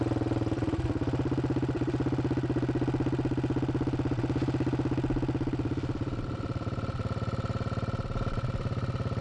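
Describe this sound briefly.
1974 CCM scrambler's BSA-based four-stroke single-cylinder engine running on the stand.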